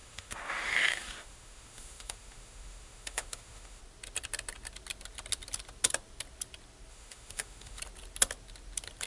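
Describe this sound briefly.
Typing on a computer keyboard: irregular keystrokes, some in quick runs and some single, over a steady low hum.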